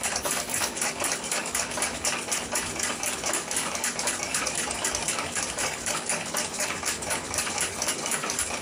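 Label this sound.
clock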